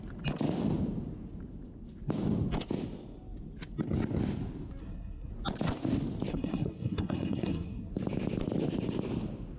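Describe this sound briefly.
Small arms firing blanks.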